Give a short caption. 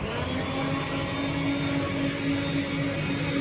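A steady machine whir with a constant low hum, starting suddenly and holding unchanged.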